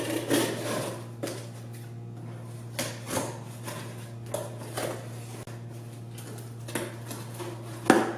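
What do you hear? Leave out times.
A cardboard box being opened by hand: a knife blade slitting the packing tape.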